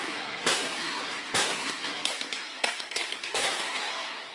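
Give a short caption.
A fireworks display going off in quick succession.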